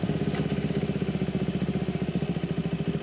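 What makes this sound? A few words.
motorcycle engine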